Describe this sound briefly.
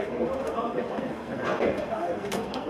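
Indistinct chatter of several people's voices, broken by a few sharp knocks.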